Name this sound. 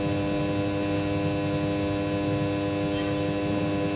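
electrical hum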